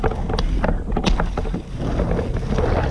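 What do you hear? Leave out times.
Wind buffeting the microphone over the rumble of inline skate wheels rolling on asphalt, with frequent sharp clicks and knocks.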